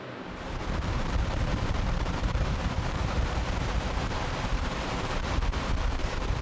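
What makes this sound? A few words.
air blower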